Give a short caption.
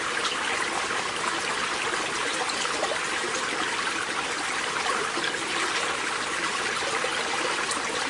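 Small woodland stream running over rocks.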